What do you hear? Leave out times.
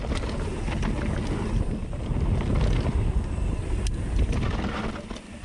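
Wind buffeting the microphone of a riding mountain biker's camera, mixed with tyre noise on the dirt trail and frequent short knocks and rattles as the bike goes over bumps.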